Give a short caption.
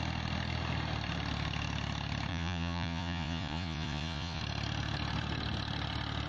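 Massey Ferguson 240 tractor's three-cylinder diesel engine running steadily under load as it drags a plank leveller and cultivator through a flooded rice paddy. Over it is a steady wash of churned water.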